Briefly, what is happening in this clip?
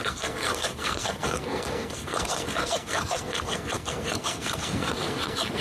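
A stick of wood being drawn again and again across a fixed knife blade, shaving feather-stick curls, heard as a long run of short, rasping scrapes. Few curls are coming off and the work is slow.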